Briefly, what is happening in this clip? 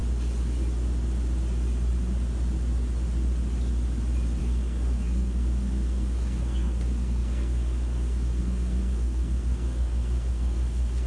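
A steady, loud low rumbling hum from a machine running in the room.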